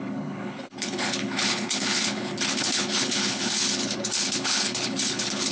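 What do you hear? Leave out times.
Aluminium foil crinkling as it is folded and pressed around a small paper cup. The crackling comes in dense, irregular handfuls for most of the time.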